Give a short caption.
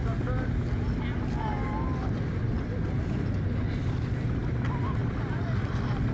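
Steady low rumble of wind buffeting the microphone, with faint distant voices and brief shouts from people skating on an outdoor rink.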